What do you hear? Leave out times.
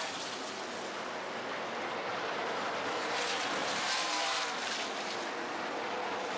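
NASCAR Craftsman Truck Series race trucks' V8 engines running hard as they race past.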